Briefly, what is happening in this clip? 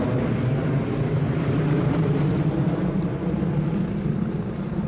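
Airbus A321 airliner's jet engines at takeoff power as it climbs out overhead and away.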